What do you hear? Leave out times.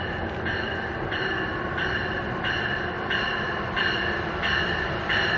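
Amtrak Northeast Regional train, led by an ACS-64 electric locomotive, approaching and pulling into the station. It grows steadily louder.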